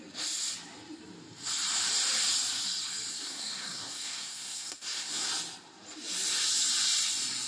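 Gas cutting torch hissing as it cuts through thick steel, its flame blowing sparks out of the cut. The hiss swells in long spells, dipping briefly about four and a half and five and a half seconds in.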